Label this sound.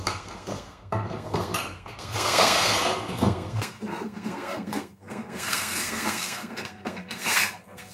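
suitcase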